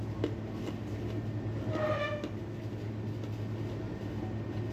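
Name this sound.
chalk chewing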